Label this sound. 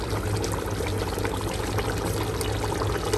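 sizzling curry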